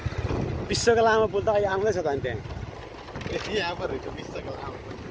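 Motorcycle engine running steadily while riding, a low rapid pulsing drone, with wind noise on the microphone.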